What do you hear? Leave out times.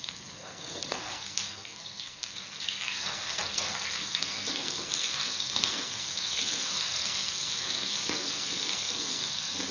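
Chopped chilies, shallots and garlic sizzling in hot oil in a wok.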